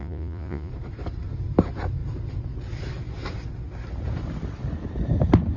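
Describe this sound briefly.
Wind rumbling on the microphone with scattered light clicks.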